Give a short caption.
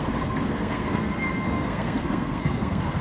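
Freight cars of a BNSF freight train rolling past on the rails, a loud, steady clatter of wheels with a high steady squealing tone running under it.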